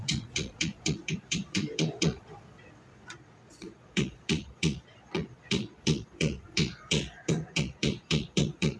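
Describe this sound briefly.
Hammer tapping to seat a part into a refrigerator door.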